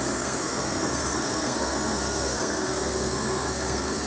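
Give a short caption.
Model 16-cylinder swashplate Stirling engine running at a steady speed: a continuous mechanical whir over a high hiss, with its burner flames lit under the cylinders.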